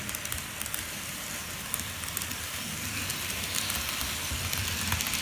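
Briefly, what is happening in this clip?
N gauge model train, a Fleischmann E03 electric locomotive hauling Arnold Rheingold coaches, running on curved track.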